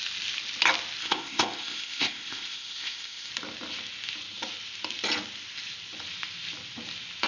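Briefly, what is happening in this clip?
Metal spoon stirring and mashing boiled potato masala in a metal kadai, with irregular scrapes and clinks against the pan. Under it is a steady sizzle of the spiced onion mixture frying in ghee, which slowly fades.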